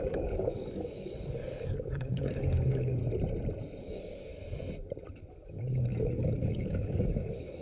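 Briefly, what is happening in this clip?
Scuba diver breathing through a regulator underwater: a short hiss on each inhale.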